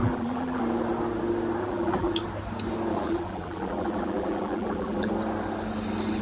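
A steady motor drone, shifting slightly in pitch about two and a half seconds in, with a few faint clicks.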